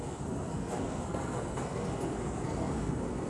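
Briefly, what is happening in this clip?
R32 subway car running through a tunnel: a steady, loud rumble of wheels on the rails, with a few sharp clicks.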